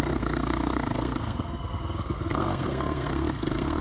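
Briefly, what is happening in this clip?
KTM 525 XC quad's single-cylinder four-stroke engine running hard on a dirt track, its pitch rising and falling several times as the throttle is opened and shut.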